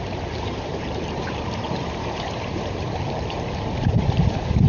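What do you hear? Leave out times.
River water flowing and swirling past steadily.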